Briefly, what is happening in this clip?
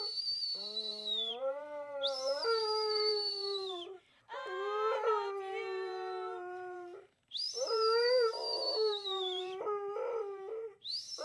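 A dog howling: a string of long, drawn-out howls that rise and fall in pitch, each broken off by a short pause.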